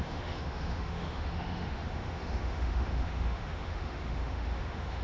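Outdoor ambience: a steady low rumble, swelling near the end, with small birds chirping in quick, high, short notes.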